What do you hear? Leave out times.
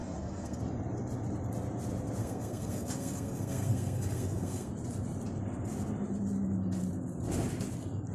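A double-decker bus engine running and road noise heard from the upper deck while it drives, a steady low drone with interior rattles.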